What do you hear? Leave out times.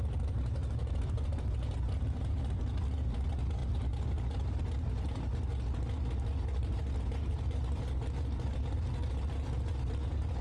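Drag car engines running with a loud, steady low rumble.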